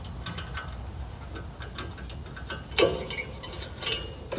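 Light metallic clicks and ticks as coil springs and steel fittings are handled on a spin barrel's base. A louder knock comes about three seconds in.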